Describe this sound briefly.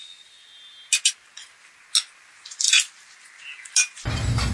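Scattered light clinks and taps of cutlery against dishes, a few separate strikes with pauses between them.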